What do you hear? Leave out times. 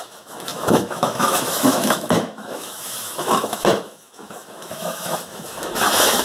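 A cardboard shipping box being opened and the bubble-wrap packing inside handled: rustling and scraping of cardboard.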